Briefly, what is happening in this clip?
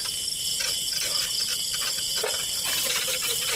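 Steady high-pitched chorus of night insects, crickets.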